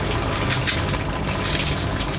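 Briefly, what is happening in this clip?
Steady, loud machine hum with a low drone, over which come a few light crunching clicks of a small knife cutting apple pieces by hand.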